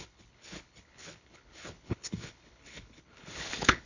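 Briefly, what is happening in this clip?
Hands squeezing and kneading slime: sticky squelching with many small crackling pops of trapped air, several slimes in turn.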